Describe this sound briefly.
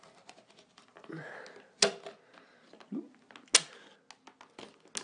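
Small knife blade scoring and prying at stiff clear plastic blister packaging: soft scraping broken by sharp plastic clicks and snaps.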